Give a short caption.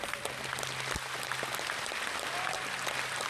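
Concert audience applauding, many separate hand claps.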